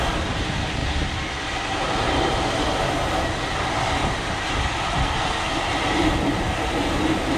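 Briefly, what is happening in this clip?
Case 150 hp steam road traction engine running steadily, with a rapid, even beat.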